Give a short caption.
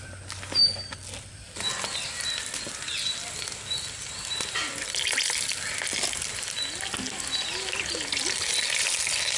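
Batter for thaen mittai frying in hot oil.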